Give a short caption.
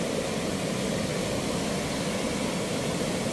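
Steady rushing of river water pouring out through the open sluice gates of a barrage weir, a continuous even roar of turbulent water.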